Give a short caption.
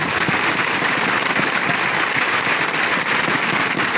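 Steady, dense applause from a large crowd, a continuous wash of clapping.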